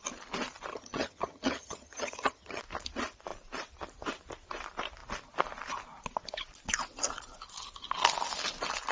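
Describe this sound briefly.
Close-up eating of a chocolate cookie topped with roasted marshmallow: crunchy bites and chewing in a dense stream of quick clicks.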